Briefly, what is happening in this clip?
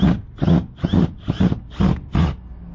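Power drill driving long screws into a vinyl-sided wall.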